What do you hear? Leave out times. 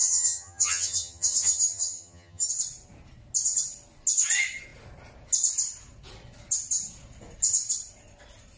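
Blue-crowned hanging parrot (serindit) calling: shrill, very high-pitched chirps in a rapid string of short bursts, many bursts made of several quick notes. A few calls slide downward in pitch.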